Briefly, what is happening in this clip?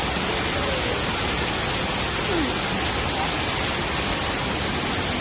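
The Rain Vortex, a tall indoor waterfall pouring through the oculus of a glass dome into a basin far below, making a steady, even rush of falling water.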